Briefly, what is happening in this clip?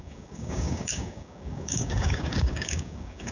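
Bangles clinking against one another as they are worked over the hand onto the wrist: short clusters of bright clinks.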